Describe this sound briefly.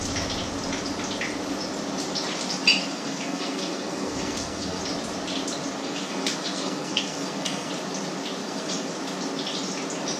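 Food frying in hot oil in two frying pans: a steady sizzle dotted with frequent small crackles and pops, over a low steady hum.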